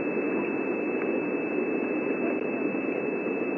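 Steady hiss with a thin, constant high-pitched whine, even throughout, with no distinct calls or knocks.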